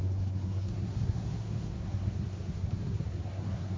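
Fishing boat's engine running steadily as the boat moves, a constant low hum over a steady hiss.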